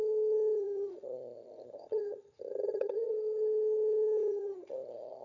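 Barbary dove (puter) cooing: two long, steady coos, each opening with a quick rolling rattle and dropping in pitch at the end, with shorter wavering notes between them and after the second.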